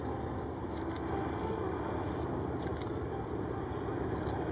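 Piston engines of Fieseler Fi 156 Storch-type light aircraft droning steadily as they fly past overhead in formation.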